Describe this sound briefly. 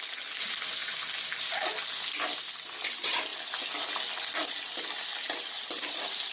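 Chopped onions.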